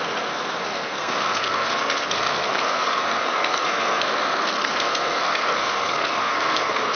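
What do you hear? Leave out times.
Heavy thunderstorm rain pouring steadily.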